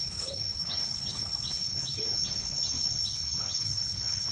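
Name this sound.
insects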